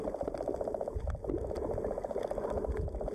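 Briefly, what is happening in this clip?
Underwater recording of scuba regulator exhaust bubbles: a continuous rumbling gurgle with scattered clicks.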